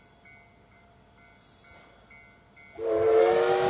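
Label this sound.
steam locomotive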